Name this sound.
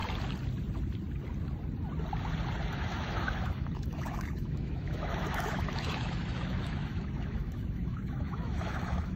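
waves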